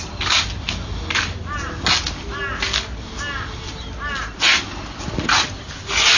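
Pet white cockatoo calling: a few short harsh screeches, and a run of four quick chattering notes about one and a half seconds in.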